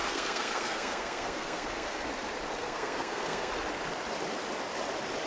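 Shallow, fast river running over stony riffles and small rapids: a steady rush of moving water.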